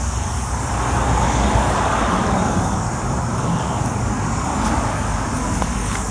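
Road traffic: a vehicle passing by, its noise swelling about a second in and slowly fading, over a steady low rumble.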